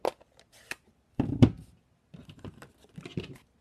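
A plastic stamp ink pad case being picked up, opened and set down on a craft table: a few light clicks, a sharp knock about one and a half seconds in, then soft rustling and scraping.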